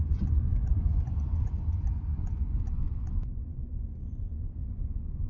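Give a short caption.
Car interior noise while driving: a steady low rumble from the engine and tyres on the road.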